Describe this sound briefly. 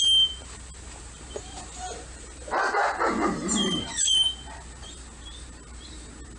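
A dog barking: three sharp barks in quick succession.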